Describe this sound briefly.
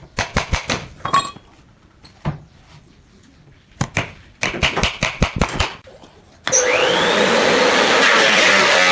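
Nails being driven into pallet wood with the back of a hatchet: sharp knocks in short runs with pauses between.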